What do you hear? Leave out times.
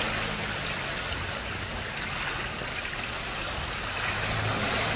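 Small sea waves washing along the shore in a steady wash of noise, with faint low sounds underneath.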